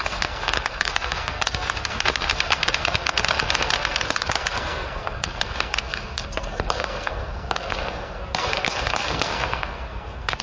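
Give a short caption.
Blank small-arms and machine-gun fire.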